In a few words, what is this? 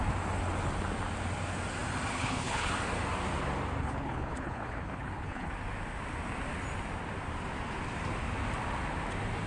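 road traffic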